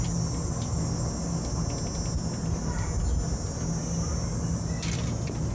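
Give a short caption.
A steady, high-pitched chorus of insects such as crickets, over a steady low hum.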